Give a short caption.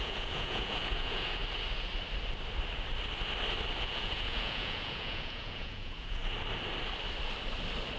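Small waves breaking on a sandy beach and washing over a rock jetty, a steady surf that swells and eases from one wave to the next.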